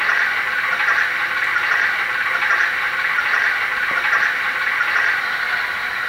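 Sound-fitted model class 05 diesel shunter: a Mr Soundguy recorded engine sound played through a tiny 18x13 mm speaker, idling with a steady thin chatter while the locomotive stands. The sound slowly fades in the last few seconds.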